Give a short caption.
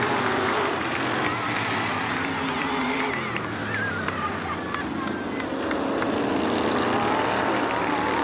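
Several dirt-track modified race cars running on the track, their engine notes rising and falling as they accelerate and back off.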